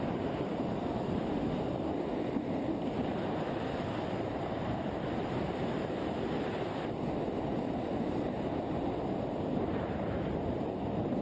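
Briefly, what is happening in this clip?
Steady wind rushing over the microphone of a head-mounted camera during a parachute descent under an open canopy, a loud, even rumble with no pauses.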